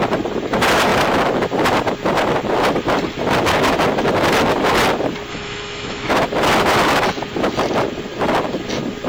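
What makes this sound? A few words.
wind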